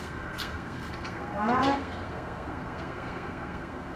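Beaten egg cooking in a hot nonstick sandwich grill: a steady faint sizzle with a few small crackles. A brief voiced sound comes near the middle.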